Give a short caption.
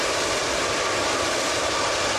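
Antonov An-225 Mriya's six D-18T turbofan engines running close by.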